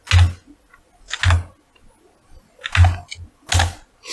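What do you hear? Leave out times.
Typing on a computer keyboard: irregular keystrokes, with about half a dozen louder strokes spread through, as a terminal command is typed and entered.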